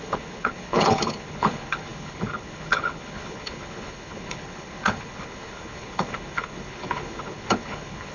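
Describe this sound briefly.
Light, irregular metal clicks and taps of an Allen key catching on and turning a mounting screw under a metal spindle mount.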